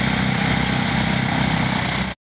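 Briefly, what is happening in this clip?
Engine-driven rice thresher running steadily under load as rice sheaves are fed into its drum, a loud continuous machine noise with a low pulsing.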